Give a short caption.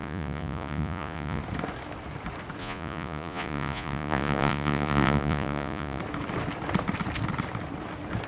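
Mountain bike riding down a dirt singletrack: a steady rolling noise from the tyres on dirt and dry leaves.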